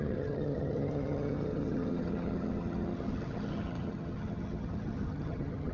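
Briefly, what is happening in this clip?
Motorcycle engine heard from the rider's own bike while riding, its pitch climbing and falling several times as the throttle opens and closes.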